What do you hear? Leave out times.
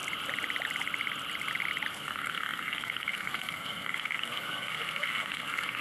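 A dense chorus of many frogs calling together in a steady massed trill.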